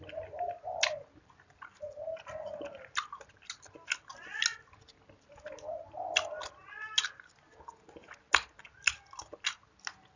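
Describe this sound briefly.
A person chewing a mouthful of nasi padang eaten by hand, with many sharp wet lip-smacks and clicks. A few short pitched squeaky sounds come now and then.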